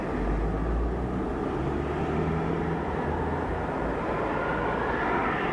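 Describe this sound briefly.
Eerie horror-film soundtrack drone.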